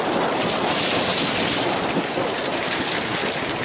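Graupel (snow pellets) falling steadily, a dense hiss of tiny ticks as the pellets strike the ground and nearby surfaces. A thunder rumble dies away in the first second.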